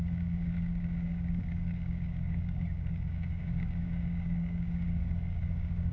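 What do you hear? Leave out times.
Diesel multiple unit heard from the driver's cab at running speed: a steady low engine and running drone that keeps an even level throughout.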